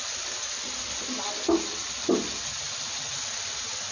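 Onion and ginger-garlic masala frying in oil in a metal kadai with a steady sizzle. Two short, louder knocks come about a second and a half and two seconds in.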